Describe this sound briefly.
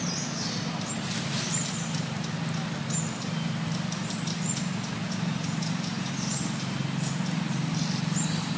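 Outdoor background with a steady low hum, and brief faint high-pitched chirps or squeaks now and then.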